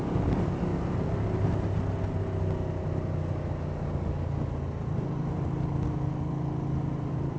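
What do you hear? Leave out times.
1982 Moto Guzzi 850 Le Mans III's air-cooled V-twin, through Lafranconi Riservato Competizioni exhausts, heard from inside the rider's jacket pocket with wind noise and valvetrain sound.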